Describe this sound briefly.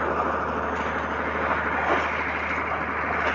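An engine running steadily, with scattered knocks and clatter over it.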